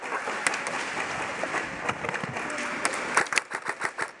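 Airsoft guns firing during a game: scattered sharp snaps of shots and BB hits over a constant noisy din in a large indoor arena, with a quicker, louder run of snaps about three and a half seconds in.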